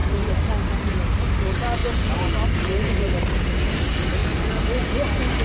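Indistinct talking of people in the background over a steady low rumble.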